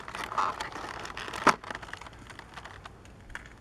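Old, brittle plastic blister pack being peeled and handled: light clicks and crackles, with one sharp snap about one and a half seconds in. The 21-year-old plastic has yellowed and is cracking as it is worked.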